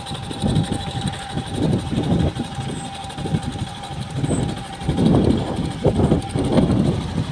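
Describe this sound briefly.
Old two-wheel hand tractor's engine running under load as it pulls a moldboard plough through flooded rice-field mud, its level rising and falling unevenly.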